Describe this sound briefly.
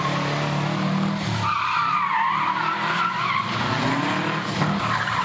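Mitsubishi Lancer Evolution and Subaru Impreza rally cars driven hard through tight turns: engines revving up and falling back over and over with the gear changes, and tyres squealing in the corners several times.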